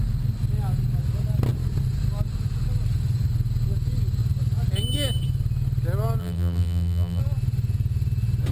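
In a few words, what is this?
motorcycle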